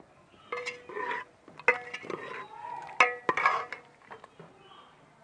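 A metal spoon stirring thick curry in a steel cooking pot, clinking and scraping against the pot's side a few times at uneven intervals, some strokes ringing briefly.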